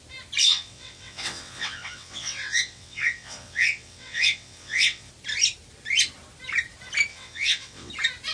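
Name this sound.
budgerigar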